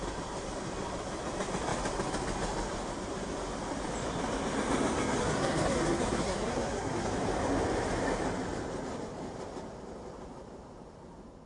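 Freight train of tank cars rolling past: steady wheel-on-rail noise with clatter, fading away near the end as the train clears.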